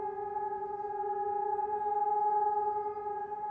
Kimského Zahrada, Praha - Siren test in Prague
Each first Wednesday of the month, at 12h00, they do a siren test in the whole city of Prague.
Recorded here from a parc, on a hill, in Prague 5.
Recorded by a MS Setup CCM41 + CCM8 Schoeps
On a Sound Devices Mixpre6
GPS: 50.077172,14.404637
Recorded during a residency at Agosto Foundation